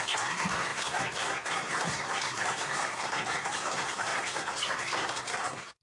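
Audience applauding, a dense patter of many hand claps that cuts off suddenly near the end.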